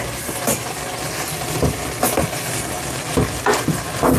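Wooden spoon stirring soaked dried fruit in a non-stick pot, with irregular soft knocks and scrapes of the spoon against the pot, about six in a few seconds.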